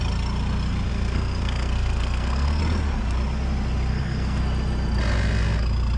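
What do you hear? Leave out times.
Off-road 4x4's engine running at low revs as the vehicle crawls over rough, rutted dirt.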